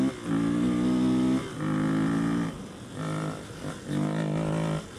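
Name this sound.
dirt bike engine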